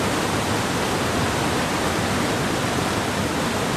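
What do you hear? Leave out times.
Glacier-fed mountain creek cascading over granite boulders.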